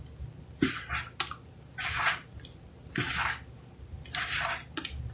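Wet sponges soaked in creamy pine cleaner being squeezed by hand in a tub, squelching and crackling with foam. There are five squeezes, about one every second or so.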